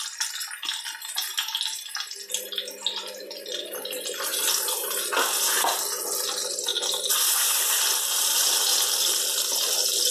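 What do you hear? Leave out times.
Flour-dredged salmon fillets sizzling in hot oil in a nonstick frying pan.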